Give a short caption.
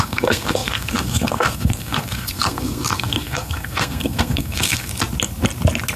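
Close-miked eating of king crab.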